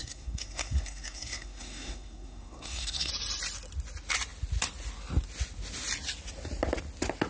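A lighter clicking a few times, with a brief hiss, as the petrol in a blowtorch's preheating cup is lit.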